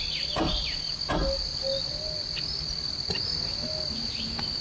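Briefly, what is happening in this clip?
A steady high-pitched insect chorus of crickets or cicadas.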